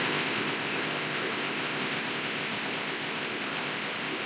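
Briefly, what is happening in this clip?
Whitewater of the Brooks River rushing below Brooks Falls, a steady, unbroken hiss strongest in the high range.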